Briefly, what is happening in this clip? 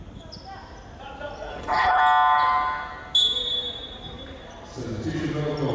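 Basketball bouncing on a hardwood court in a large echoing sports hall, with players' voices calling out and short sharp knocks of play.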